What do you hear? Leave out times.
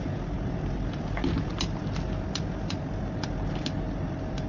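Metal cooking pot and utensils clinking and clanking on a stovetop.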